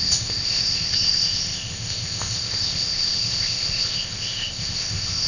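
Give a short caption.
Insects droning steadily in a constant high tone, broken a dozen or so times by short, sharp swishes and clicks from a fishing rod being cast and a baitcasting reel working.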